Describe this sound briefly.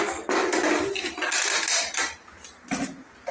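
Plastic bags rustling and crinkling in quick irregular bursts as they are rummaged through by hand.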